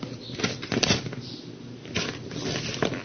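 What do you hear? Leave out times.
A folded paper user-guide leaflet being handled and unfolded: irregular rustling and crinkling of paper, with small sharp clicks and taps.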